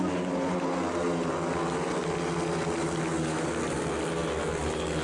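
Several speedway motorcycles racing at once, their 500 cc single-cylinder methanol-fuelled engines running at high revs in a steady, loud, blended drone.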